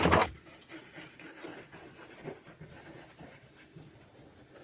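A short, loud breathy vocal sound right at the start, then faint scattered taps and rustles of hands working with a glue bottle and wooden drawer parts.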